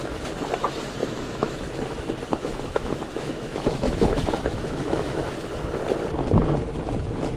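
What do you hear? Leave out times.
Fat bike riding over rocky, leaf-covered single track.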